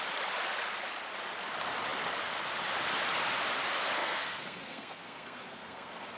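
Small waves breaking and washing up onto a sand beach. The hiss of the wash swells, then falls away about two-thirds of the way through.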